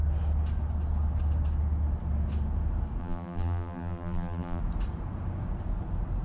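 A steady low motor rumble, from a vehicle, that eases off about halfway through, with a few light clicks of a fillet knife against a wooden cutting board as a pompano fillet is trimmed away from its rib cage.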